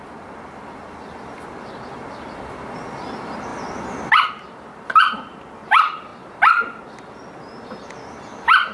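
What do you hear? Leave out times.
Samoyed puppy barking in play.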